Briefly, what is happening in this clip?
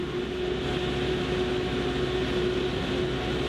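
Claas Jaguar 960 self-propelled forage harvester chopping standing maize: a loud, steady machine drone with one constant humming tone from the spinning chopper and blower, over diesel engine noise.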